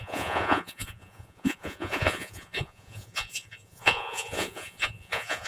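Long metal pipe jabbed repeatedly down into gravelly soil, making a run of irregular knocks and scraping crunches as the ground is broken up.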